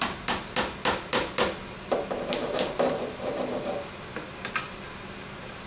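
A steel bar clamp being fitted and tightened on a wooden workpiece: a quick run of regular metallic clicks, then a second or so of rattling and clatter, then a few single clicks.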